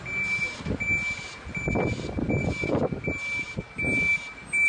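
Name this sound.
reversing alarm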